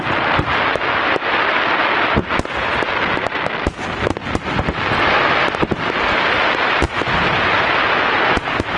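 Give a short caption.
Aerial fireworks shells bursting.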